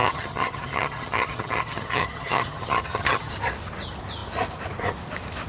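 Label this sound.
dog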